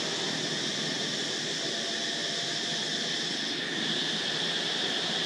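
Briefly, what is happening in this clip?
Steady high-pitched drone of insects calling in chorus.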